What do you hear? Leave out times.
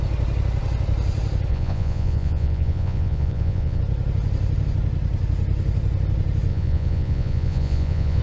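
Motorcycle engine running at low speed in slow traffic, with a steady low rumble throughout.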